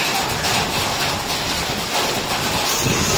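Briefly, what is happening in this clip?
Hailstones and heavy rain pelting a paved concrete and tile driveway.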